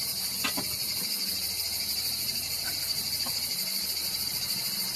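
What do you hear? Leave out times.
Steady high-pitched insect chorus. A few sharp small clicks come from hand tools working a small circuit board's screw terminal.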